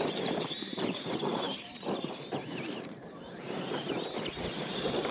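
Two radio-controlled monster trucks racing on dirt: the high whine of their electric motors and gearboxes wavers in pitch with the throttle over a rough scrabbling noise. It dips briefly about three seconds in, then builds again.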